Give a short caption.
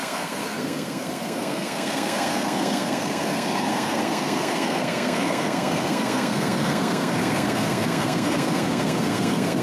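Large shorebreak surf breaking and washing up the beach.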